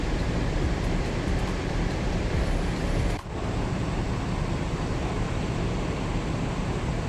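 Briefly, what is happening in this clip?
Large bus diesel engine idling steadily, a low, even hum under general terminal noise.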